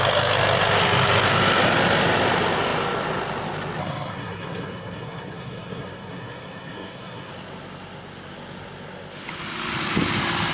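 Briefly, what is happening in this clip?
John Deere tractor's diesel engine running under load while it pulls a Lely Welger round baler over a hay windrow, with the baler's machinery working.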